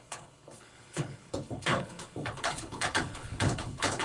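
Sliding shower door frame and header being fitted and pressed into place by hand: a series of irregular knocks and clicks, after a quieter first second.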